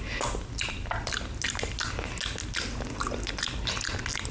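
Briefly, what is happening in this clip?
Close-miked wet mouth sounds of fingers being sucked and licked: a dense, irregular run of smacks, sucks and sharp clicking pops.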